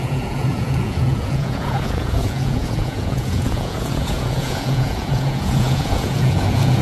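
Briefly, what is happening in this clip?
Engines of passing powerboats running with a low, steady hum over the rush of wake water.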